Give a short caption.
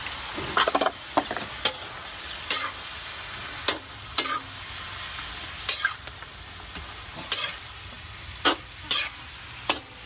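Sliced cabbage and carrots sizzling in a hot steel wok, a steady hiss.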